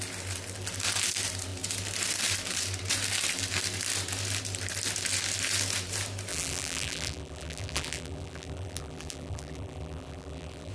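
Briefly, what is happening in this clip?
Bubble wrap and a thin plastic bag crinkling and rustling as they are handled and pulled off by hand.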